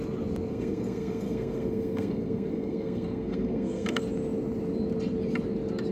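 Cabin noise of an Airbus A320neo with CFM LEAP-1A engines taxiing onto the runway: a steady engine hum with a constant mid-pitched whine that slowly grows a little louder. A few light clicks, the clearest about four seconds in.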